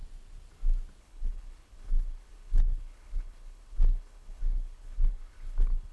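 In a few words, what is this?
footsteps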